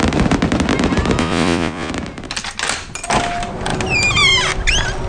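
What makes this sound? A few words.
fireworks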